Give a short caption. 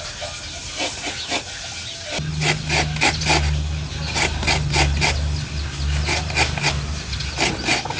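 Coconut flesh being scraped on a serrated coconut grater.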